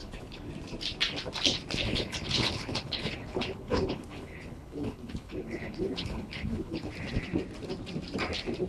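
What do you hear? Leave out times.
Ferrets moving and playing inside a play tube: an irregular run of short clicks and scratches, with a few short animal noises mixed in.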